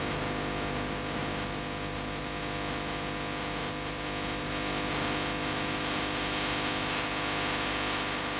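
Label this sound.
hum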